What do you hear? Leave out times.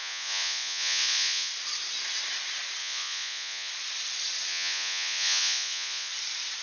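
Power jet sprinkler spraying: a steady hiss of the water jet and spray raining through the leaves, swelling louder now and then.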